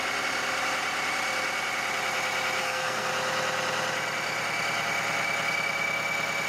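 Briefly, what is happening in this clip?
Ford F-550 truck engine running steadily while the chip dump body is raised on its hydraulic hoist, with a steady high whine over the engine.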